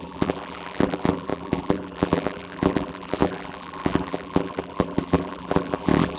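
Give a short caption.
New Year's Eve fireworks and firecrackers going off all around in a dense, continuous barrage.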